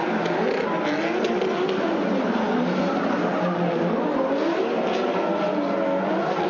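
Several drift cars sliding together, their engine notes rising and falling against one another as they rev through the slides, over the hiss and squeal of spinning tyres.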